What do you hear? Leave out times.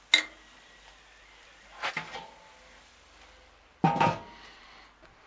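Steel grill tongs clinking against the grill's griddle plate and grate in several separate metallic clinks.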